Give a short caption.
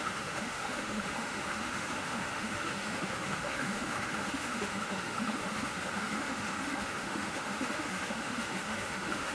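A river in flood after heavy rain, its water rushing in a steady, unbroken roar.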